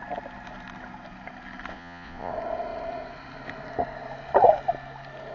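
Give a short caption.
Muffled underwater sound heard through a camera's waterproof housing: a steady low hum under a higher drone, with scattered knocks and clicks.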